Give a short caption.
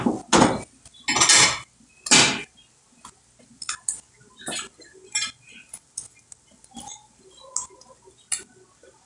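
Dishes and cutlery being handled, clinking and knocking together.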